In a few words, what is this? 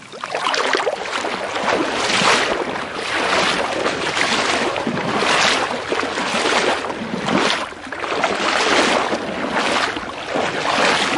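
water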